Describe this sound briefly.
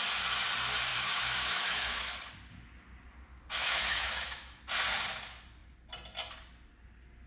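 Stainless steel exhaust pipe being fitted under a truck: scattered metal clunks and clicks of the tubing and tools against the chassis.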